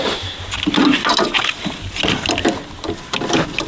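Irregular metallic clinks and rattles of trailer safety chains and shackles being handled at a tow hitch.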